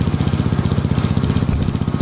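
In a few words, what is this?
tractor engine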